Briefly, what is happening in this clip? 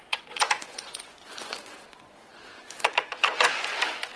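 Irregular clicks, knocks and rattles of an aluminum MIG welding gun's connector plug and cable being handled and fitted into the welder's front gun socket, with a few short rustling, scraping sounds.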